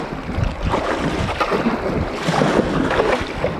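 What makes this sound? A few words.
kayak paddle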